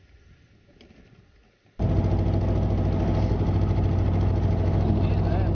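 Low, faint sound for about two seconds, then a sudden jump to a boat's outboard motor running at a steady pitch, loud and close as heard from inside the aluminium boat.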